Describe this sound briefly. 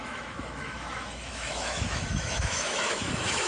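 Turbine-powered BVM BDX radio-control model jet flying fast passes overhead.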